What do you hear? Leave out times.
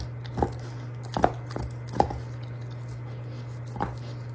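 German shorthaired pointer gnawing a beef soup bone, with irregular sharp crunches and cracks of teeth on bone and wet chewing between them.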